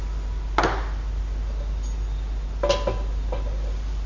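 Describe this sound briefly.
A few sharp clinks and knocks of metal cookware as a frying pan is handled on a gas stove, over a steady low hum.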